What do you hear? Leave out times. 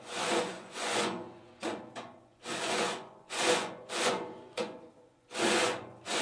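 Cordless drill cutting a large hole through a sheet-steel enclosure with a hole saw, giving a harsh grinding metal-cutting sound.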